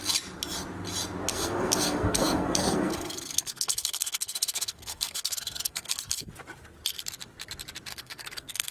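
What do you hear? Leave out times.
Hand file rasping along the edge of a thin sheet-steel piece clamped in a bench vise, in a long run of quick back-and-forth strokes.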